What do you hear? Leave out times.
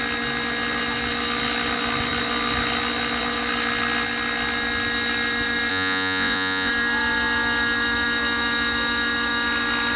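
Small unmanned helicopter hovering, its engine and rotor giving a steady whine of several constant tones that hold at the same pitch and loudness throughout.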